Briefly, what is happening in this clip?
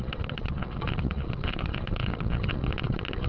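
Mountain bike rolling along a gravel dirt road, tyres crunching over stones and the bike rattling with a dense run of small clicks.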